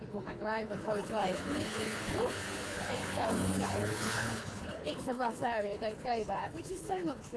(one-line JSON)
{"title": "Efford Walk Two: Regeneration - Regeneration", "date": "2010-09-24 17:29:00", "latitude": "50.39", "longitude": "-4.11", "altitude": "90", "timezone": "Europe/London"}